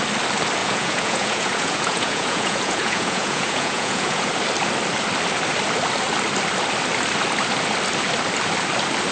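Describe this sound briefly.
Spring-fed forest stream running, a steady rush of flowing water.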